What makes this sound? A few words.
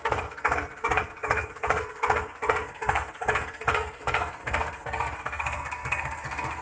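toy tractor motor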